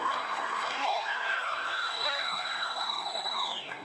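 Players shouting on a football pitch, then a referee's whistle blown in one long, steady blast starting about two seconds in and lasting nearly two seconds.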